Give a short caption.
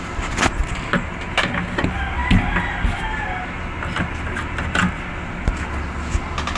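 Scattered clicks and light knocks from a stand fan being handled, its plug, cord and wire grille, while the fan stands still.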